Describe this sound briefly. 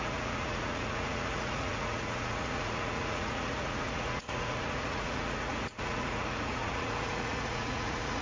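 Vehicle engine idling steadily with a low, even drone.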